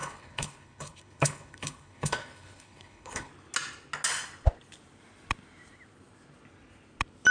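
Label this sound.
mortar and pestle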